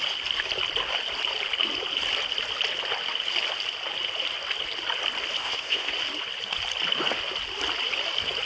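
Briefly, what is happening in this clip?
Choppy lake water splashing and lapping against a small kayak's hull as it is paddled along, a steady run of small irregular splashes.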